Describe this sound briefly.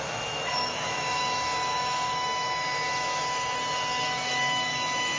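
CNC router spindle at 14,000 rpm driving a 6 mm horizontal grooving cutter through the edge of an MDF board at a 10 m/min feed: a loud, steady high whine over the noise of the cut.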